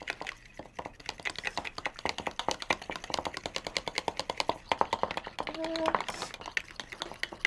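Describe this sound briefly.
Eggs being whisked with a metal fork in a plastic bowl.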